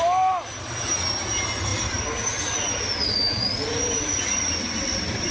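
Modified pulling tractor's engine running hard under full load as it drags the weight sled, a deep steady rumble with a high whine over it that dips in pitch about halfway through.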